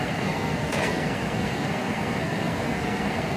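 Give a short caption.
Steady hum of room ventilation and computer fans.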